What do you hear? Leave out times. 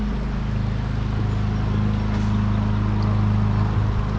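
A steady low motor-like hum with a faint hiss over it.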